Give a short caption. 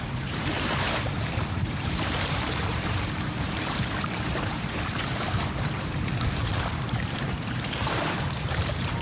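Small waves on the bay washing against a sandy shore.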